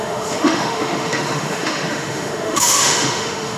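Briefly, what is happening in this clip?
Loaded barbell set down on the gym floor after each deadlift rep.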